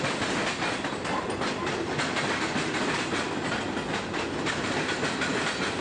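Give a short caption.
Covered grain hopper cars of a freight train rolling past close by, their steel wheels clattering over the rails in a steady, dense run of clicks.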